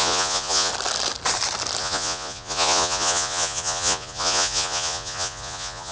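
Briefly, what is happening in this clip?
Baking paper crinkling and rustling in irregular bursts as it is folded and pressed by hand into a package.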